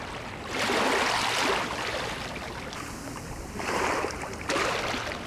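Small bay waves lapping and washing onto a sandy shore, with two louder washes, about half a second in and again about three and a half seconds in.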